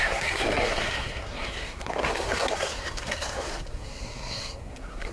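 Water splashing and lapping beside a plastic fishing kayak, with small irregular knocks and clicks from the boat and handled gear.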